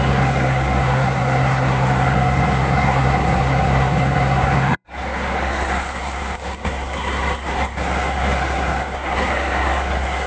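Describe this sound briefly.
Fishing boat's engine running steadily with an even hum.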